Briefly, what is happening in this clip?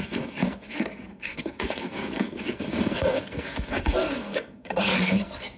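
A cardboard box and its packaging being opened by hand to take out a mug: irregular rustling and scraping with scattered taps, and a few sharp knocks.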